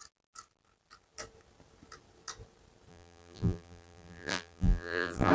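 Tip of a QSP Penguin Plus folding knife being stabbed and worked into a pine 2x4: scattered small clicks and creaks from the wood, then one loud knock about five seconds in as the blade is driven in.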